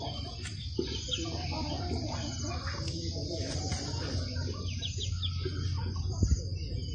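Young chicken giving a few short, high cheeps about four and a half seconds in, over a steady high-pitched background hum.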